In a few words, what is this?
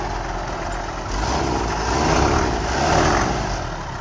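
tractor engine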